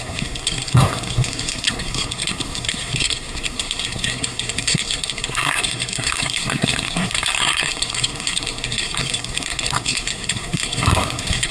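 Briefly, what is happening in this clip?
Gladiator 110 speargun being handled underwater: scattered sharp clicks and knocks.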